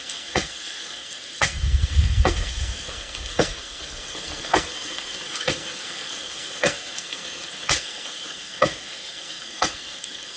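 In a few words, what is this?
chopping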